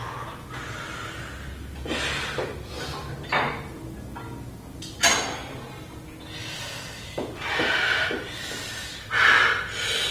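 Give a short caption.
A man breathing hard from exertion during a weight-training set.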